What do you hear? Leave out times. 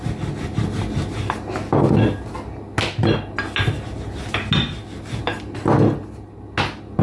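Wooden rolling pin knocking and rolling on a stone countertop as samosa pastry sheets are rolled out and handled: a run of irregular knocks with rubbing between them.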